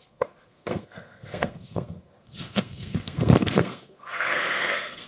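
Clothes and packaging being handled: scattered rustles and soft knocks, a sharper knock about three seconds in, and a brief swishing rustle near the end.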